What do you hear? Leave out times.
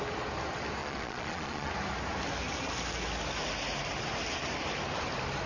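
Seaside ambience: a steady wash of surf with a low wind rumble on the microphone.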